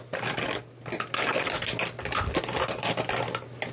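Rummaging through a makeup bag full of cosmetics: compacts, tubes and cases click and clatter against each other in a quick, irregular run, busiest from about a second in until near the end.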